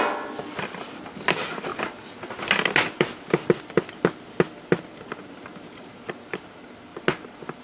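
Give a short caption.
Camera handling noise as the camera is moved and repositioned.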